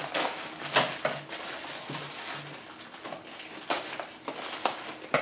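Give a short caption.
A clear plastic bag crinkling and rustling as it is handled and cut open with scissors, in a run of short crackles.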